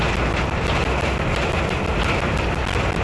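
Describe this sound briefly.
Massey Ferguson 178 tractor running steadily, pulling a New Holland Hayliner 317 small square baler that is working as it picks up and bales hay.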